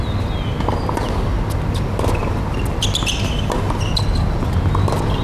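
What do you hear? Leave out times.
Tennis rally on a hard court.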